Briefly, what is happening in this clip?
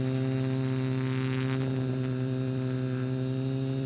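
Multirotor drone's motors and propellers humming steadily as it hovers and drifts, picked up by its own onboard camera.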